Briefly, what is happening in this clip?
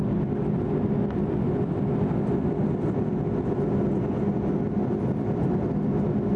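Cabin noise of an Airbus A340-600 climbing after takeoff: its Rolls-Royce Trent 500 engines and the rushing air make a steady, loud drone with a low hum running through it.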